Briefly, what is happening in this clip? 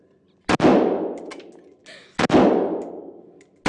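AR-15 rifle fired in single shots, each with a long reverberant tail off the walls of an indoor range: a few faint clicks first.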